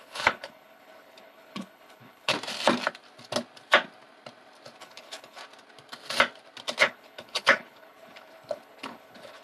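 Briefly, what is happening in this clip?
Chef's knife cutting an onion on a wooden cutting board: sharp knocks of the blade on the board, coming in irregular clusters with pauses between.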